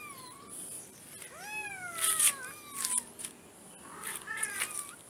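An 18-day-old kitten mewing: about four thin, high mews, each falling in pitch, with a few faint clicks and rustles between them.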